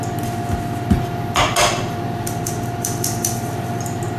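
Stainless steel mesh sieve being shaken and tapped while flour is sifted into a steel bowl: soft ticks and a few metal clinks, the loudest two about one and a half seconds in and one near the end, over a faint steady hum.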